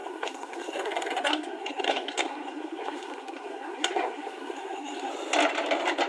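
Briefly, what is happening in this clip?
JCB backhoe loader digging with its rear bucket: the engine and hydraulics working while the steel bucket scrapes and rasps through dry soil and stones, with irregular clicks and rattles.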